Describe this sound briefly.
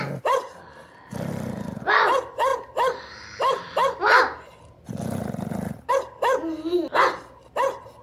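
A dog barking repeatedly in short, quick series.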